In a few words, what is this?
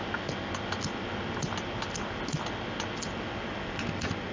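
mouse and keyboard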